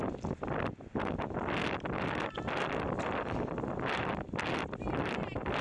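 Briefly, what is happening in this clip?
A pony's hooves cantering on the soft arena surface, picked up by a helmet camera along with rubbing and rushing noise from the rider's movement.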